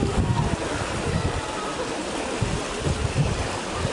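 Outdoor swimming pool ambience: swimmers splashing and water lapping, with wind gusting on the microphone as an uneven low rumble.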